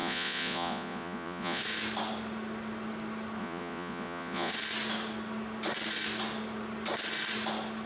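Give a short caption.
Wire-feed welder (a small Hobart 130XL) stitch-welding thin sheet-metal patch panel.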